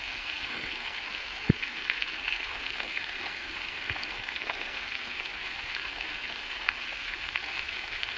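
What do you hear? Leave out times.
Steady rushing of running water, with a few short sharp knocks along the way.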